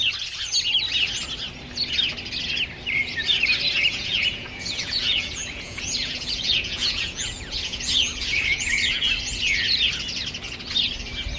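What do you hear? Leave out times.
A dense chorus of many small birds chirping and twittering at once, without a break.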